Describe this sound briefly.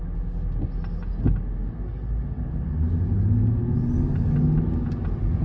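Jaguar XKR's supercharged V8 heard from inside the cabin while driving, over a steady rumble of road noise.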